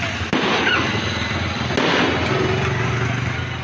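Aerial fireworks shells bursting in sharp bangs, two about a second and a half apart and a third at the very end, over a steady low hum.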